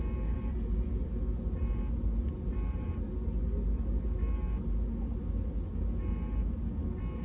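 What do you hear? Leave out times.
Cabin noise of a Lufthansa Airbus A320neo taxiing: a steady low rumble from the wheels and its Pratt & Whitney geared-turbofan engines at idle thrust.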